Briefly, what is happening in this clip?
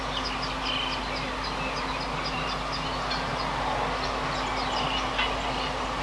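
Small birds chirping and calling over a steady faint hum.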